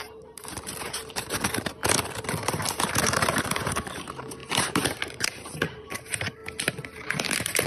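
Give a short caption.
Cardboard box and plastic packaging being opened and handled: irregular crinkling, tearing and clicking.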